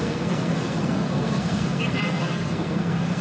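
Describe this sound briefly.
Steady shoreline noise of wind and choppy sea water, under a constant low drone.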